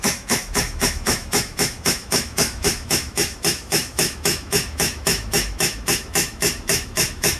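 A small claw hammer tapping the spine of a wood-carving knife (changkal), driving the blade into the board to cut a character's outline. The hammer strikes are sharp and evenly paced, about four a second.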